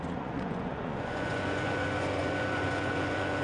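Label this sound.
traffic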